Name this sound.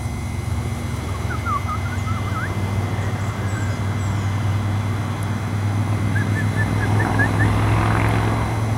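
birds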